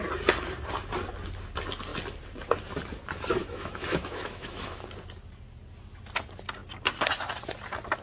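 Plastic zip-top bags and paper seed packets crinkling and rustling as they are picked through and handled. The crinkles and soft taps come irregularly and grow busier in the last few seconds.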